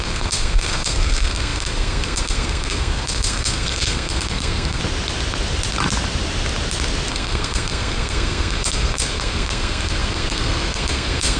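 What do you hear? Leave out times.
Wood campfire crackling, with irregular sharp pops scattered throughout.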